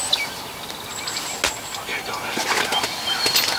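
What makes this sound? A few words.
songbirds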